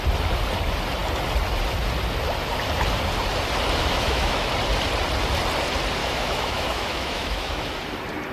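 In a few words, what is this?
geese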